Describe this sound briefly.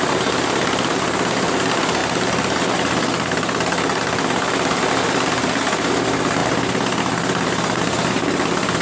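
Sikorsky S-92 twin-turbine helicopter hovering close overhead: a loud, steady rotor and engine drone with a fast low pulsing from the rotor blades.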